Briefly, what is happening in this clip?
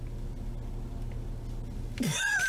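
Steady low hum of a car idling, heard inside the cabin.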